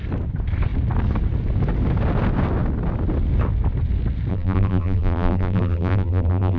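Heavy wind buffeting on a GoPro's microphone at riding speed on a mountain bike, over a rapid crunching clatter of tyres and the bike rattling across a loose gravel track.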